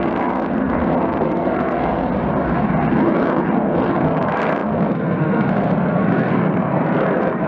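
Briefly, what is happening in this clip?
Jet noise from an F/A-18 Hornet's twin General Electric F404 engines as it flies a display: a loud, steady rush.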